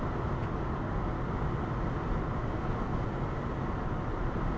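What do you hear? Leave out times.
Steady road and tyre noise of a car cruising at about 65 mph, heard from inside the cabin.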